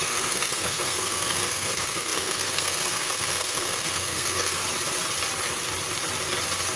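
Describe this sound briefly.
Scallion pieces sizzling in hot oil in a nonstick frying pan.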